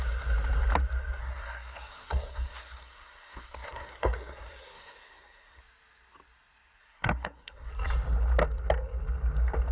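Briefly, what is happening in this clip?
Wind rumbling on the microphone of a camera mounted on a moving bicycle, with tyre noise on the pavement and scattered clicks.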